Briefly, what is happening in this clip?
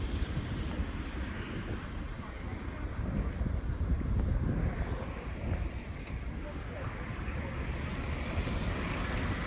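Wind buffeting the microphone as a constant low rumble that swells and eases, over the noise of road traffic and scattered voices.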